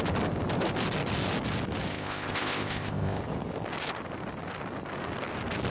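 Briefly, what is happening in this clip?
Wind buffeting the phone's microphone: a loud, rough rumble that rises and falls in irregular gusts.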